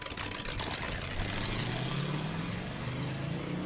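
Engine of a 1927 Ford Model T hot rod roadster pulling away and accelerating. Its pitch rises over a couple of seconds, then holds steady and fades as the car moves off.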